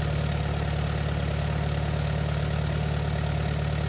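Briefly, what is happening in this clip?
1944 Allis-Chalmers B four-cylinder engine being restarted.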